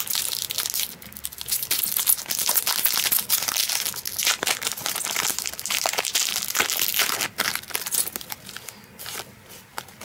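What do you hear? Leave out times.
Foil trading-card pack being torn open and crinkled by hand.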